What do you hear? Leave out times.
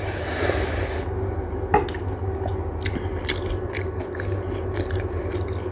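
Panipuri being eaten close to the microphone: crisp puri shells crunching in irregular, sharp bites, with chewing in between.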